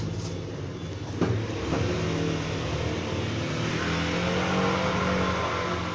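A motor vehicle's engine running, growing louder toward the middle and then easing off, with two short knocks about one and one and a half seconds in.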